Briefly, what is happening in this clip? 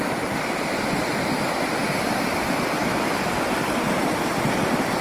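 Small waves breaking and washing up a shallow sandy beach: a steady rush of surf that swells and eases slightly, with no single loud crash.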